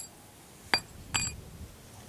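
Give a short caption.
Metal clinks of a steel washer and a long rusty bolt being handled.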